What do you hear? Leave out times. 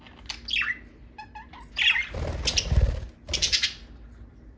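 Budgerigars chirping and squawking in short, quick calls, several birds at once.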